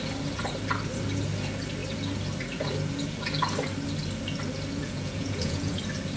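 Marine aquarium running: a faint, steady low pump hum with small water drips and plinks scattered through it.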